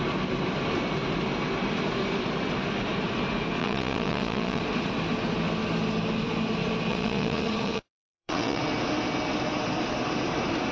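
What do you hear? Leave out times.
Bus engine running steadily at road speed, heard from inside the driver's cab along with road noise.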